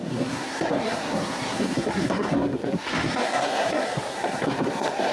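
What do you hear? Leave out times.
Fireworks going off.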